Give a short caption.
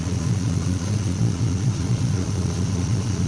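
2002 Pontiac Trans Am WS6's 5.7-litre LS1 V8 idling steadily while it warms up after a cold start, with no knocking.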